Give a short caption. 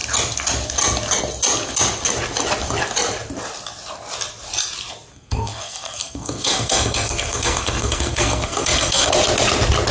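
Wire whisk beating thick crêpe batter in a glass bowl: rapid, rhythmic clicks of the wires against the glass.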